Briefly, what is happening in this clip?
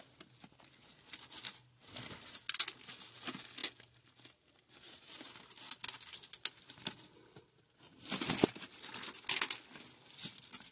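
Intermittent rustling and scraping with scattered clicks from hands working a new chrome wall tap as it is screwed into its fitting.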